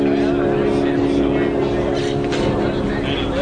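Electric guitar chord left ringing through an amplifier, several notes held steady and then fading out about halfway through.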